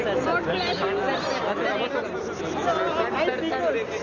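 A crowd of people talking over one another, a dense steady chatter of overlapping voices with no single clear speaker.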